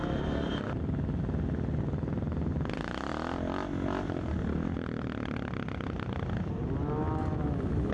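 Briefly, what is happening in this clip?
Motorcycle engines of a large group ride running together, heard from the rider's helmet with wind buffeting the microphone and short knocks and clatter.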